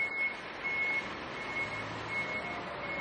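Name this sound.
reversing alarm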